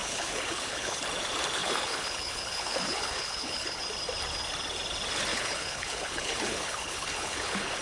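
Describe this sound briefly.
Nature ambience: water running steadily.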